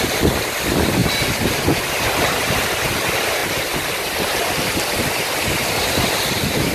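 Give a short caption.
Sea surf washing gently onto a rocky shore.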